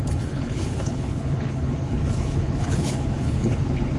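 Steady low rumble of an idling car engine, with a few faint clicks.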